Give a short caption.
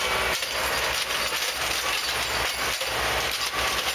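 Hydraulic rail spike-pulling machine at work: its engine runs steadily under a constant clatter of metallic clanks and clinks as the pulling jaws grip and draw spikes from the ties.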